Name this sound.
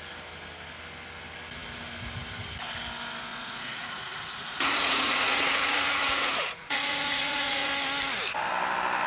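motor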